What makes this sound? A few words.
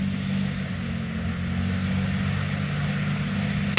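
bangs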